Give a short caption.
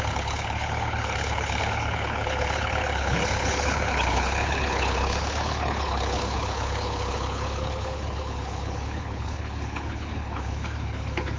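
Diesel engine of earthmoving machinery running steadily with a deep drone.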